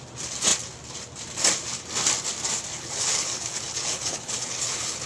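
Plastic mailer bag and bubble wrap crinkling and rustling as a parcel is unpacked by hand, with sharper crackles about a second in and again just before two seconds.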